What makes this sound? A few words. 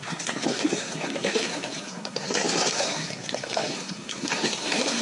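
fish splashing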